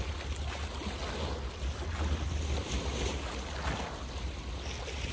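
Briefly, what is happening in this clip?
Water splashing in small waves.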